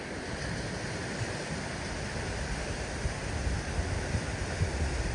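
Steady wash of surf on a shallow reef beach, with wind rumbling on the microphone.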